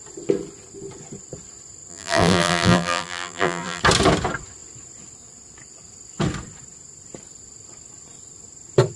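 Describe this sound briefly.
Irregular knocks and thuds from manual work.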